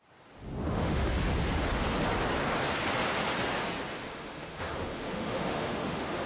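Ocean surf: a steady rush of breaking waves fading up over the first second, with waves cresting about three and again about five seconds in.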